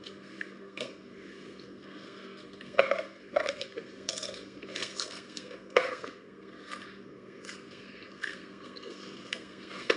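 A can of Pringles being opened and the crisps handled and eaten: a run of sharp clicks, crinkles and crunches, loudest about two and a half and five and a half seconds in.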